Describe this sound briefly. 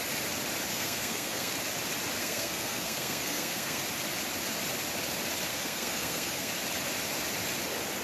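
A fast mountain stream running over rocks: a steady, unbroken rush of water.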